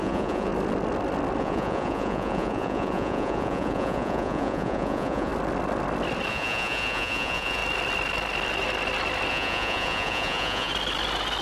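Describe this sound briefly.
Diesel locomotive running.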